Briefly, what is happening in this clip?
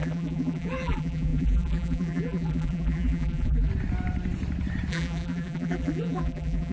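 An engine running steadily with a low, fast, even throb.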